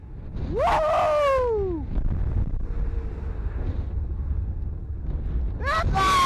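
Roller coaster ride heard from the train: steady wind rushing over the microphone with a low rumble, and riders screaming twice, about half a second in and again near the end, each scream sliding down in pitch.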